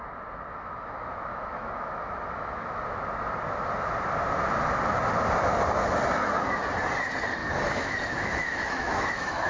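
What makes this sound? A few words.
passenger train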